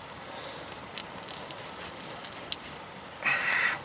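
Leftover water trickling and dripping out of a loosened pipe union on a small water circulation pump, with scattered faint ticks. Near the end comes a short rustle as a cloth is rubbed over the wet fitting.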